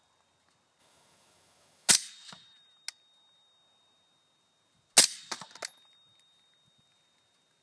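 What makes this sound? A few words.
rifle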